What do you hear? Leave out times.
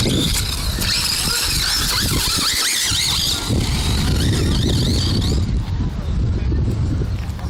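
Vaterra Glamis Uno radio-controlled electric buggy driving around a dirt track, its motor whining and its tyres scrabbling over dirt and grass in bursts, over a steady low rumble.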